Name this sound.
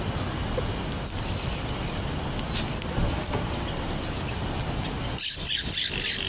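birds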